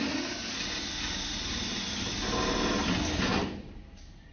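Cordless drill running steadily against an aluminium race-car deck panel for about three and a half seconds, then stopping suddenly.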